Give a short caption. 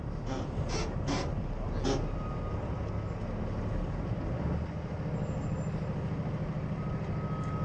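Kenworth T880 semi tractor's diesel engine running steadily as the loaded lowboy rig creeps through a turn.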